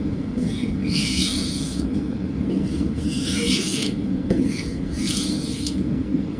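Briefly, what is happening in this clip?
Steel knife edge stroked across an Imanishi Bester #1000 water stone.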